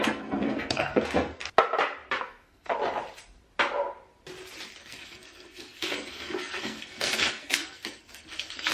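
Hard clear plastic storage bins and lids clacking and tapping as they are handled and set down on a tile floor, a string of irregular clicks and knocks.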